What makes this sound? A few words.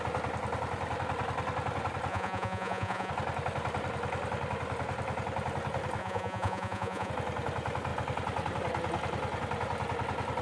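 diesel engine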